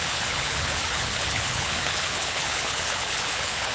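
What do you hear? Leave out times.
Heavy rain falling steadily.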